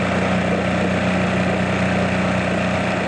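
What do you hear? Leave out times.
Johnson 35 hp three-cylinder two-stroke outboard motor idling steadily with its leg in a test tank of water.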